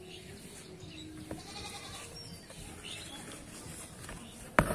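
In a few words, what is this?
animal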